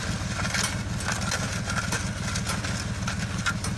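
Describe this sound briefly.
Small farm tractor's engine running steadily at low speed while pulling a plastic mulch layer, with scattered light clicks over it.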